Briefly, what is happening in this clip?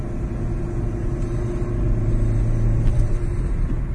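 Car driving along a road, heard from inside the cabin: a steady engine and tyre rumble.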